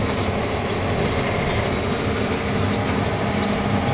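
Steady engine drone of a John Deere 9430T tracked tractor heard from inside its cab, with faint high ticks now and then.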